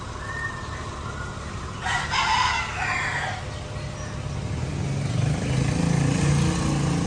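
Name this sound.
rooster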